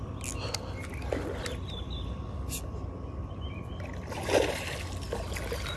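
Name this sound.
fish splash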